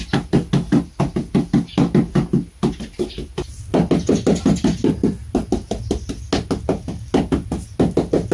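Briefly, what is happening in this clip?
Hand kneading flatbread dough in a large metal basin.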